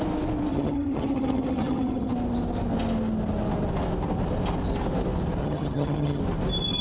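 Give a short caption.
Interior of a ZIU-9B trolleybus pulling into a stop: the electric traction motor's whine falls in pitch as the bus slows, over a steady electrical hum.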